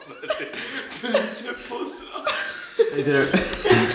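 A young man laughing and chuckling, with indistinct talking from the group; a louder voice comes in about three seconds in.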